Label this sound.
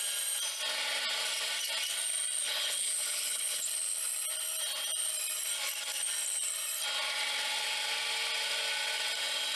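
band saw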